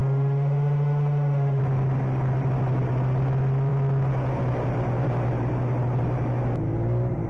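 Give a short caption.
1972 Ski-Doo TNT 440's two-stroke twin engine running under way, loud and steady.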